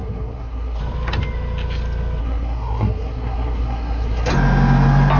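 An engine idling steadily, with a few light knocks as sheets of plywood are handled on a wooden trailer deck. About four and a half seconds in, the engine sound turns louder and deeper.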